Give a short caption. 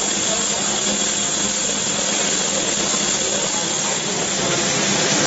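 Electric arc welding in a workshop.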